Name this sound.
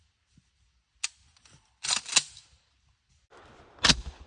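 gunshot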